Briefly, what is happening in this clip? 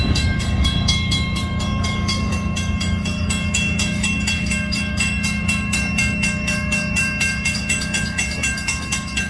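Passenger train rolling past on the rails: a steady rumble of wheels and cars.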